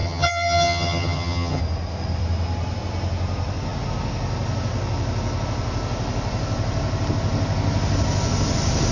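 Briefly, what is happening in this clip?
Passing trains sounding their horns in greeting: a train rushes past.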